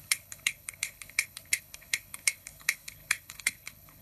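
Flint spark striker squeezed again and again at the mouth of a Bunsen burner, about ten sharp clicks at nearly three a second, stopping shortly before the end. These are strikes to ignite the gas flowing from the burner, which has not yet lit.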